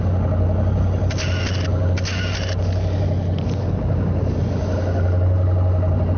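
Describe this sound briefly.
Motorboat engine running at a steady cruise, a constant low drone.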